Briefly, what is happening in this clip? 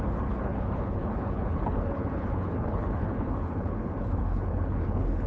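Steady low road and engine rumble of a car driving.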